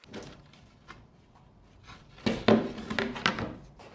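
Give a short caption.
Red oak boards and blue painter's tape handled on a workbench: a string of short scraping and rustling handling noises with light knocks.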